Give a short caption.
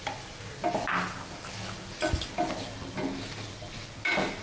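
A spatula stirring potatoes and masala in a stainless steel sauté pan, with irregular knocks and scrapes against the pan.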